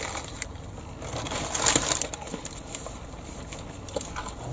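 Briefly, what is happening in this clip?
Biting into and chewing a battered, deep-fried pizza.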